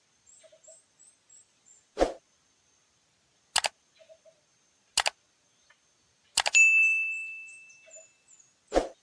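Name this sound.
clicks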